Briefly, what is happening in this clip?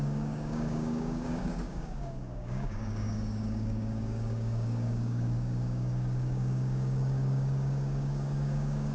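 Record-attempt tractor's engine heard from inside the cab, accelerating hard through the gears from a standing start.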